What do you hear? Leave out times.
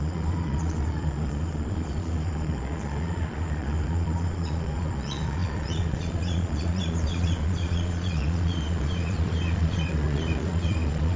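Evening outdoor ambience: a steady low background rumble.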